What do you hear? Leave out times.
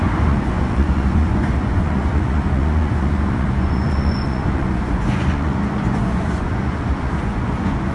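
MTR M-Train electric multiple unit heard from inside the carriage, slowing into an underground station, its low running noise gradually easing as it comes to a stand.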